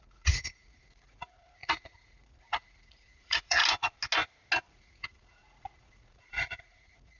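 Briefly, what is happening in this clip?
A metal wrench clicking and knocking against the belt tensioner and surrounding engine parts in short, irregular clusters of sharp clicks.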